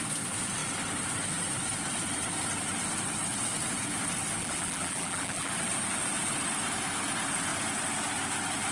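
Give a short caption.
Crawler rice combine harvester running steadily as it cuts rice: a dense, even engine and machinery noise with a thin high whine over it.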